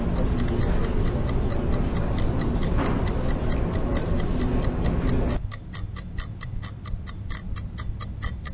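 Fast, steady clock ticking, about four ticks a second, over the murmur of a crowded cafeteria. The murmur cuts off suddenly about five and a half seconds in, leaving only the ticking.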